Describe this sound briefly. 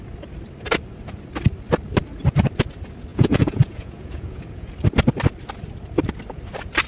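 Scattered knocks, clicks and rustles of things being handled and of someone moving about the rooms, irregular and spread throughout.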